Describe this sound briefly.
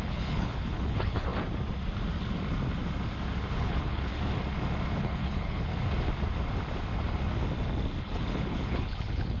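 Bajaj Avenger 220 motorcycle on the move, its running drowned in a steady heavy rumble of wind buffeting the microphone.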